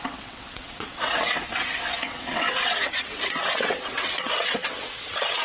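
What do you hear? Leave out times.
Sliced onions, dried coconut and cashews sizzling in hot oil in a large metal pot. A metal ladle stirs through them, scraping against the pot in quick, irregular strokes.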